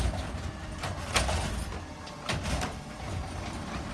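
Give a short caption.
McNeilus ZR automated side-loader garbage truck on a Crane Carrier LET2 chassis, engine running while its arm lifts a wheeled cart, dumps it into the hopper and sets it back down. Several sharp clanks and bangs of the cart and arm sound over a steady low engine rumble.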